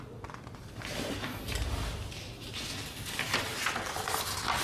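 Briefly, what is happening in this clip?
A square sheet of paper rustling and crackling as it is folded, creased and opened out by hand in origami folding.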